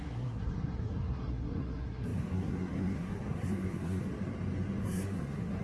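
Steady low rumble of road traffic, changing in tone about two seconds in, with a couple of faint clicks.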